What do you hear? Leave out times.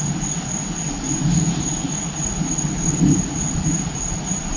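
Woodland insects, crickets or katydids, keeping up a steady high-pitched chorus with a fine rapid pulse, over a faint low rumble.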